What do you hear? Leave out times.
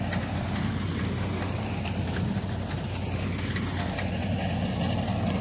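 Tractor engine running steadily under load, driving a BCS reaper binder as it cuts wheat. A light, fast ticking clatter from the machine rides over the engine.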